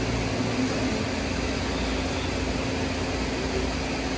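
Steady hum of an electric fan running, an even rushing noise with a low drone under it.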